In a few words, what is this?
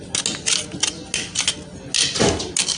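metal tapping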